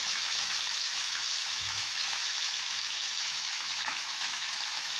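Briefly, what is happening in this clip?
Hot oil sizzling steadily in a frying pan as handfuls of ponnaganti (dwarf copperleaf) greens are dropped onto a fried tempering of dals, mustard seeds and red chillies, with occasional small pops and crackles.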